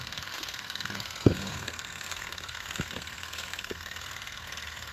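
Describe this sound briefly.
Battery-powered motorized Thomas & Friends toy engines running on plastic track: a steady whirring of small electric motors with clicking and rattling wheels.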